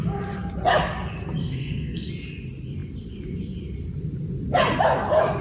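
A dog barks once about half a second in, then several more times near the end.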